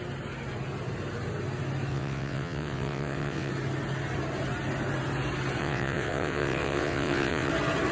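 Floor-cleaning machine's motor running with a steady hum, growing gradually louder.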